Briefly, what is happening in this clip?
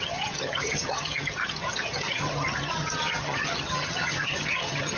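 Hot oil sizzling and crackling in a wok as banana fritters deep-fry, over background chatter, with light clicks of metal tongs.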